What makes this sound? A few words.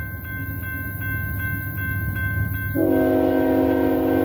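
train horn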